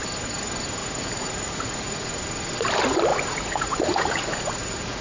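A burst of water splashing about two and a half seconds in, lasting around two seconds, over a steady high-pitched insect drone.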